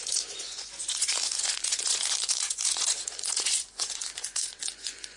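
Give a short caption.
Booster pack wrapper crinkling and tearing as it is opened.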